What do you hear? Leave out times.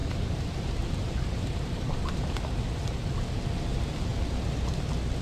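Freezing rain pattering steadily over a low rumble.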